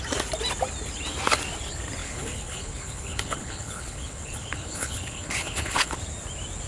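Rural outdoor ambience: a steady high-pitched insect drone, with small bird chirps and a few faint clicks scattered through.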